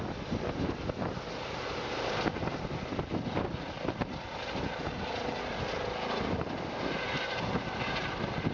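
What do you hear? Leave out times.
Eurocopter EC135 air-ambulance helicopter lifting off and climbing away overhead: a dense rush of rotor noise with a beating chop and a steady turbine whine.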